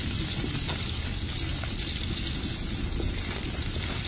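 Onion, garlic and bay leaves frying in oil in a metal pot over a wood fire: a steady, quiet sizzle with a few faint ticks.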